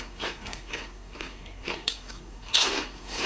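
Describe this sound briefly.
Eating sounds: crunching and chewing crisp chips in a string of crackly crunches.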